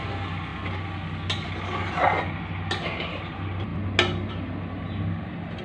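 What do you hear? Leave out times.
Fried spice paste sizzling in a metal pan with freshly added water.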